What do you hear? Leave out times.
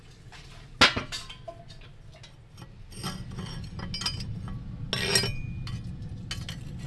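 Metal clanks and knocks of cast-iron stove-top ring lids and a cast-iron kazan being handled on a wood-fired stove.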